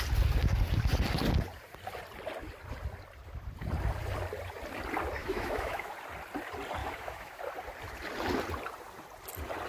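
Wind rumbling on the phone's microphone, ending with a sharp knock about one and a half seconds in. After that, fainter wind and water noise.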